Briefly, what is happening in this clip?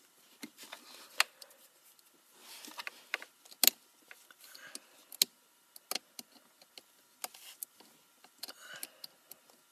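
Scattered small clicks, clinks and rustles from hands working a battery-charger pigtail's wires and metal ring terminals onto a car battery terminal.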